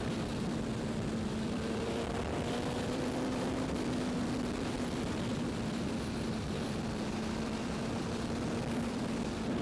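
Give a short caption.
BMW HP4 inline-four engine running steadily at speed under a heavy rush of wind.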